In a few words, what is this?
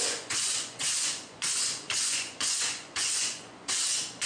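wire brush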